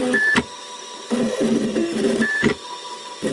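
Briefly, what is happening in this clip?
A DIY CNC engraving machine's stepper motors whining in stop-start moves, the pitch gliding up and down with the speed of each move, as the engraving bit traces a pattern across the glass back of a phone.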